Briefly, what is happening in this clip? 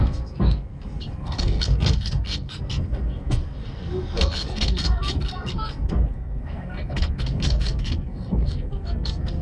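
A train ride heard from inside a passenger carriage hauled by a Finnish Hr1 steam locomotive.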